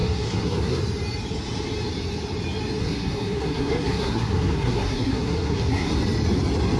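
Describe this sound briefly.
Double-stack intermodal well cars rolling past close by: a steady low rumble of steel wheels on rail.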